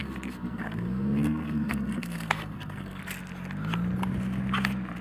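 Ford Focus ZX3's four-cylinder engine revving, its pitch rising and falling twice before holding steadier near the end, with scattered crunches of gravel.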